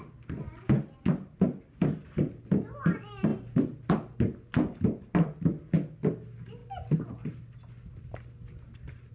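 Adult-sized shoes clacking on a hardwood floor as a toddler walks in them, about three steps a second, with a brief child's vocal sound midway. The clacking stops about six and a half seconds in.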